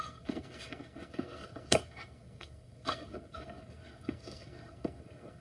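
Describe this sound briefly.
Small children's scissors snipping at a doll's box packaging.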